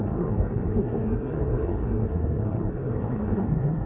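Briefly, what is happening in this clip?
Kawasaki Ninja 250R's parallel-twin engine running steadily under way, its pitch drifting gently up and down with small throttle changes, over a steady rushing noise.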